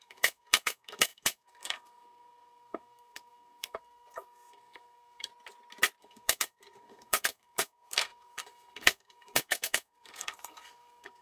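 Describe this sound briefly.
Irregular sharp clicks and knocks as plywood and pine strips of a beehive cover are handled and fitted.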